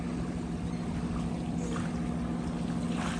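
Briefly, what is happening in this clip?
A motorboat's engine running with a steady hum that grows slightly louder, over a haze of wind and water.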